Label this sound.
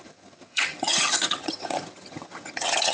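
ice chewing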